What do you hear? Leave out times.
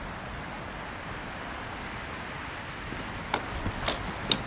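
Crickets chirping at night, a steady run of short, evenly spaced chirps over a soft hiss of background noise.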